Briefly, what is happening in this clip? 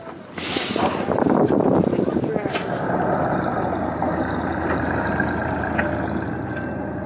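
Small excursion train running on the rails and moving away, a steady rumble of engine and wheels with faint whining tones that slowly fades.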